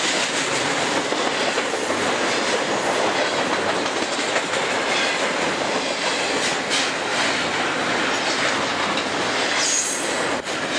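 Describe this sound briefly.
Freight train's intermodal cars passing at speed close by: a steady rush of steel wheels on rail, with regular clicks as the wheels cross rail joints.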